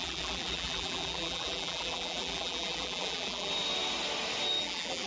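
Table saw running steadily with its blade spinning free between cuts, no wood being cut.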